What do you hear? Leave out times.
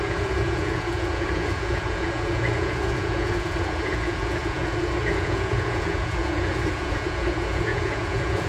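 Sunlu Terminator 3 FDM 3D printer running a print: a steady hum of its fans and stepper motors as the print head moves, with a thin steady whine and a few faint ticks.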